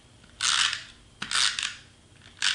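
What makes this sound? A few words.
tape runner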